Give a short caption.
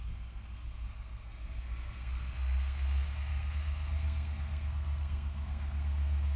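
Diesel-electric locomotive R106 pulling a passenger train and approaching.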